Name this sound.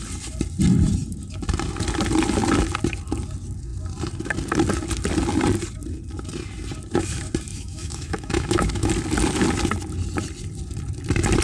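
crumbling dirt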